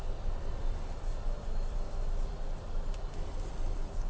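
Steady low background rumble with a faint click about three seconds in.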